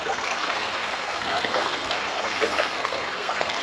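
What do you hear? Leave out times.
Small mountain stream flowing: a steady, even rush of water.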